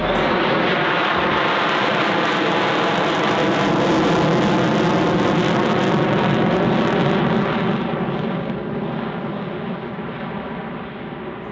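F-16C Fighting Falcon's Pratt & Whitney F100 turbofan running in afterburner as the jet flies overhead, loud through the first half, easing off about nine and a half seconds in and swelling again near the end.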